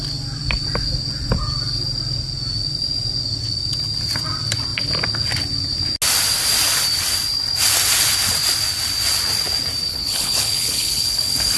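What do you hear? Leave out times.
An insect's steady, high-pitched drone, one unbroken tone, with scattered light clicks and knocks.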